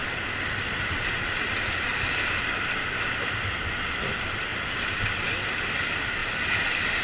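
Whitewater river rapids rushing steadily around an inflatable raft.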